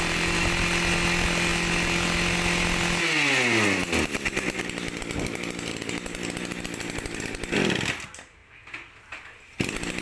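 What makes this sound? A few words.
brushcutter engine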